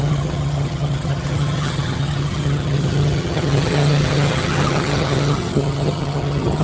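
Piaggio MP3 500 three-wheeled scooter's single-cylinder engine running steadily while riding at low speed, with some road and wind noise.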